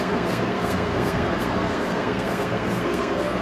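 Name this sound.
dog grooming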